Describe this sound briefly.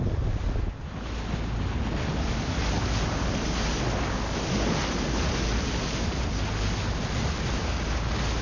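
Wind buffeting the microphone over the rush and splash of water past the hull of a moving boat at sea, steady and loud.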